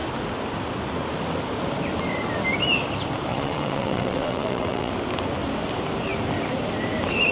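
Steady outdoor city noise, with a few short bird chirps about one and a half to two and a half seconds in and again near the end.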